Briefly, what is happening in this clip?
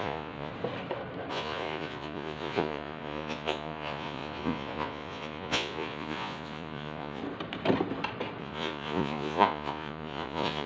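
Cardboard box inserts and plastic wrapping being handled: continuous rustling and scraping with many irregular sharp taps and clicks.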